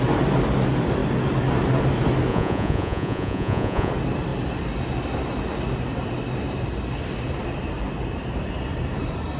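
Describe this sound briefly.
New York City subway train, an R142, pulling into the station and slowing to a stop along the platform.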